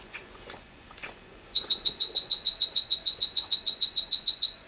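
LEGO Mindstorms NXT robot's brick speaker sounding a rapid run of short high beeps, about six a second for about three seconds, starting a little under two seconds in. A few faint clicks come before it.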